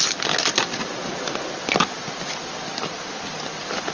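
Foil wrapper of a Pokémon booster pack being torn open by hand, a run of crinkling and tearing in the first second and one more short crinkle about two seconds in.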